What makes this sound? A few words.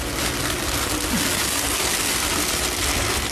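clothes rustling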